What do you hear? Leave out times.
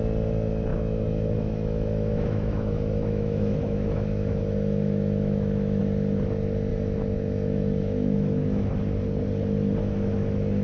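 Engine of the vehicle carrying the camera running at a steady cruising speed, heard from on board, with road and wind noise.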